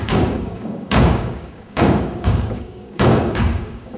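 Basketballs bouncing on a stage floor, each bounce a sharp thud with a short echo from the hall. The bounces come quickly at first, then more slowly, and stop about three and a half seconds in.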